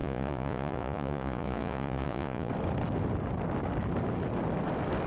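Steady wind rush buffeting the microphone on a moving motorcycle, with the bike's running noise underneath.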